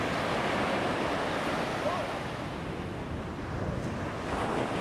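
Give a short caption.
Heavy storm surf crashing and rushing.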